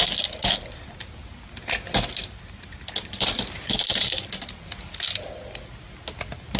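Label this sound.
soap carving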